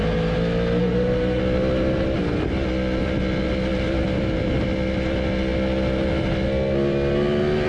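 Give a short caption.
Yamaha sport bike's engine heard on board under way, its pitch rising and falling with the throttle over a steady rush of wind noise.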